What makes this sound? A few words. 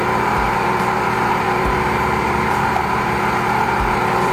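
drain jetter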